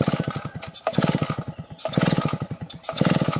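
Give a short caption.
Stihl 070 two-stroke chainsaw being started: after a quiet stretch with faint bird chirps.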